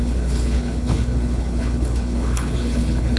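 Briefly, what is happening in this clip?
Steady low electrical hum, with a few faint, scattered clicks and taps.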